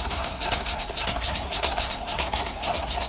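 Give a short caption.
Lego pneumatic locomotive's compressed-air drive running.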